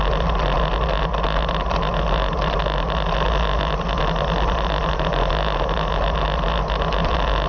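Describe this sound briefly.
Steady wind rushing over the microphone of a camera mounted on a road bike riding at speed, with a constant low rumble and the hum of tyres on the asphalt.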